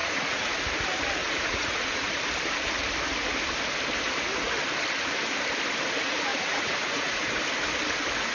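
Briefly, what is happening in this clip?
Small stream of water cascading down a mossy rock channel, a steady running splash.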